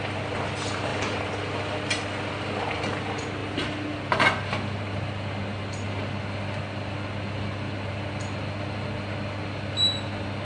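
Water steaming in a stainless steel steamer pot, a steady hiss over a low hum. About halfway through, the glass lid clinks as it is set on the steamer, and near the end there is one short high beep.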